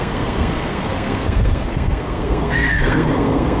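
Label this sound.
bird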